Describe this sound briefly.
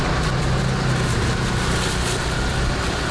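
Steady street noise of passing traffic and distant voices, with plastic bags rustling now and then.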